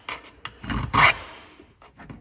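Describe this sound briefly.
Buck 346 Vantage Select knife blade drawn down the rods of a V-style rod sharpener.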